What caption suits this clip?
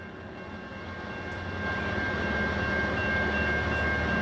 Sound effects > Other mechanisms, engines, machines
BNSF WB 3 Locomotives Intermodal 25 mph STEREO
Stereo train recording at the famous Rochelle Railroad Park, Rochelle, IL. ORTF recording with small diaphragm condensers into Sound Devices Mixpre6. Recorded June 16, 2025.
train, Burlington-Northern, Rochelle-Railroad-park, BNSF, Santa-fe, locomotive